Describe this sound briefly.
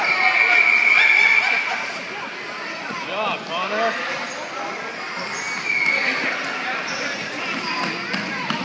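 Basketball bouncing on a hardwood gym floor, with voices of players and spectators calling out around it.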